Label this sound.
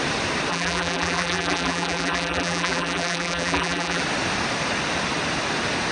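river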